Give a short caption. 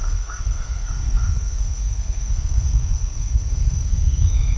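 Outdoor ambience.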